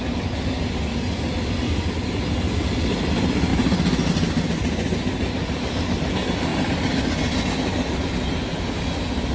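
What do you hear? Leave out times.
Union Pacific manifest freight train rolling steadily past at close range: the cars and wheels on the rails make a continuous loud rumble and rattle.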